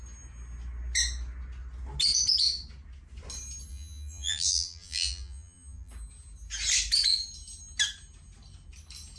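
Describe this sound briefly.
Pet parakeets chirping.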